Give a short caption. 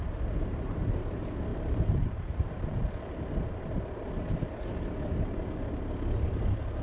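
A heavy engine idling steadily with a low rumble.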